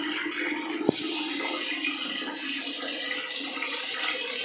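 Toilet cistern refilling through its ball-float inlet valve, a steady rush of water into the tank. A sharp click about a second in.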